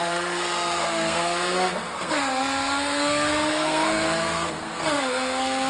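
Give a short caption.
BMW M3 rally car's straight-six engine heard from inside the cabin, driven hard.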